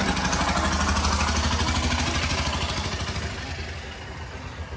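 A motorcycle engine running as it passes in street traffic, growing louder to a peak about a second in, then fading away after about three seconds.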